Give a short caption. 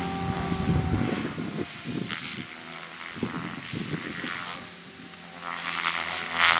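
SAB Goblin 570 electric RC helicopter flying aerobatics: the main rotor blades whoosh and buzz, swelling and fading as it manoeuvres.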